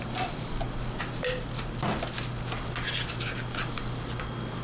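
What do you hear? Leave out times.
A knife tapping on a plastic cutting board while strawberries are diced, with a few sharp clinks of metal kitchen utensils, over a steady low hum.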